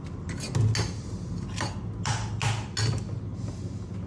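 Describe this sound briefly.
A metal spoon clinking and tapping against a stainless steel bowl, a handful of sharp, irregular clicks, while egg mixture is spooned over a raw pork cutlet.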